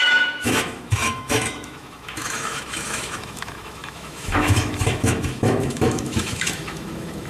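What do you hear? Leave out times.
Metal clanking and scraping inside a home-built steel-drum smoker.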